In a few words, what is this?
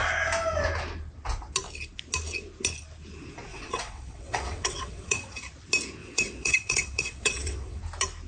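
rooster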